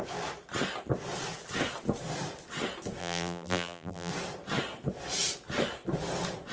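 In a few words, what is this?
foot pump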